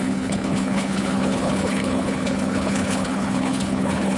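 Sailing yacht's inboard engine running at a steady speed, a constant drone that does not change pitch, over a hiss of wind and water.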